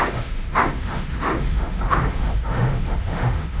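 A slicker brush raked through a Great Pyrenees–St. Bernard mix's thick coat in regular strokes, about one and a half a second.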